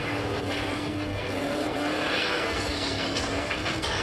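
Holden ute's engine held at high revs as the ute spins doughnuts on dirt, steady and loud with its pitch wavering slightly, over the hiss of the rear tyres spinning in the dirt.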